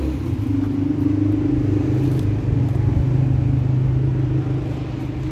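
An engine running with a steady low hum that eases off shortly before the end.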